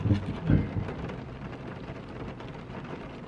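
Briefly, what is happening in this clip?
Steady rain on a car, heard from inside the cabin.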